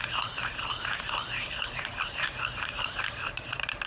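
Dry sharpening stone rocked back and forth on a steel Buell Blast shift drum, scraping in short strokes about three a second; from about three seconds in it turns into a quick run of sharp clicks. The scraping and clicking is the stone catching on a raised burr, which the owner takes as the sign of a bad burr on the drum.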